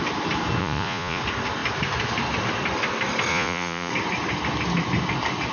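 Diesel engine of a truck-mounted concrete pump idling steadily, with a light, regular ticking over the low rumble.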